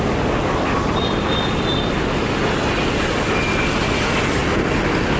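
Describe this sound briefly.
Steady road traffic noise, a continuous rumble of passing vehicles on a busy city street.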